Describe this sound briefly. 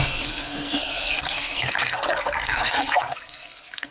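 Ocean water sloshing and splashing against a waterproof camera housing at the surface, with many sharp crackles.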